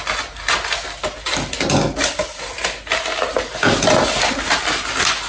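Gift-wrapping paper rustling and crinkling in irregular short strokes as it is handled and folded around a present.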